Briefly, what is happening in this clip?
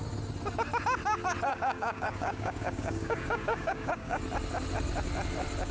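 1987 Yamaha FJ1200's air-cooled inline-four engine idling steadily, just fired up for the first time after about 20 years in storage.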